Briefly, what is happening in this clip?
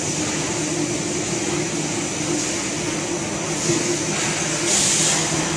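EPE foam laminating machine running: a steady hum with several held low tones and a constant hiss.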